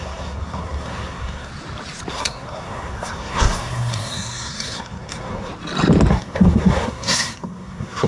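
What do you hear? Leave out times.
Small knocks and clicks as a spinning rod and reel are handled aboard a plastic fishing kayak.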